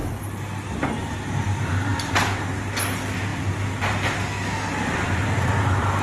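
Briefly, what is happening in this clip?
Ghost train ride car rumbling and rattling along its track, with repeated sharp knocks and clacks.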